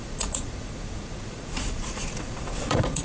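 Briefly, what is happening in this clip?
Scattered clicks at a computer desk: a computer mouse clicking as a link is opened.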